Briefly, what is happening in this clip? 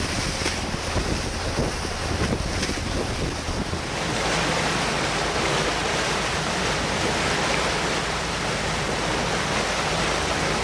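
Water rushing and splashing along the hull of a Yaroslavets-type motor boat under way, its bow wave and wake churning, with wind buffeting the microphone and a low steady engine hum underneath.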